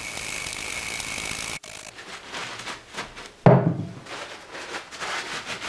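Wire brush scrubbing a chainsaw chain for about two seconds, a steady scratchy rasp. About halfway through comes one loud knock, then softer rubbing and small clicks as the chain is wiped down with a rag.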